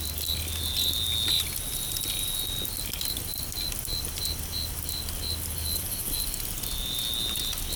Soundscapes > Nature
Fire Outside Near Lake, NSW, Australia
Lake, Fire, Outside, Near